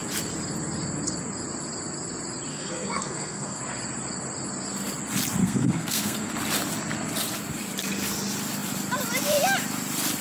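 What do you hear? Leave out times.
Outdoor ambience: faint, indistinct voices now and then over a steady high insect drone, with a few sharp knocks of handling.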